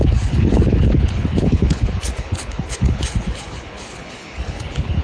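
Wind gusting on the microphone in uneven low rumbles that die away for a moment about three and a half seconds in, with several short, faint hissing spritzes from a trigger spray bottle of bleach misting a stencil.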